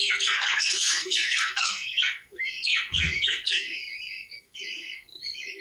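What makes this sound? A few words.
budgerigar chick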